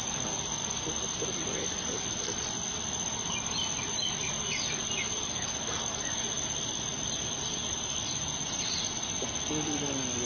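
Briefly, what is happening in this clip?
A steady, high-pitched insect chorus that drones on without a break.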